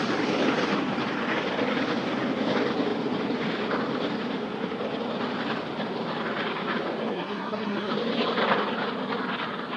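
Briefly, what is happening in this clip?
Rebuilt LMS Royal Scot class 4-6-0 steam locomotive 46115 Scots Guardsman hammering uphill, its exhaust beating fast and hard from the chimney under heavy load.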